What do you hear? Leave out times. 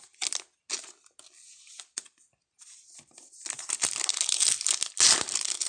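A trading-card pack wrapper being handled, torn open and crinkled. It starts with a few light crackles.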